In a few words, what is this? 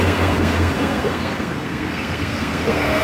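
vehicle engine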